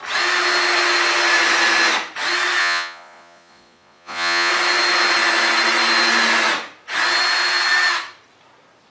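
Cordless drill boring holes down into a wooden framing board: two steady runs of about two seconds, each followed by a short second burst, the motor holding one even pitch throughout.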